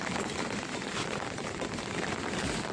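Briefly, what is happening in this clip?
Steady rain falling, a dense patter of many small drops.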